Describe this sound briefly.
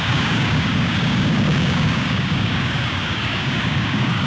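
The Morpheus lander's liquid-oxygen/methane rocket engine firing steadily in a long hot-fire burn.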